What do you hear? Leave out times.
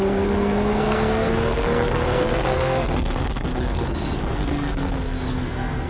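Onboard sound of a 1996 Porsche 993 Turbo Ruf THR's twin-turbo flat-six at track pace.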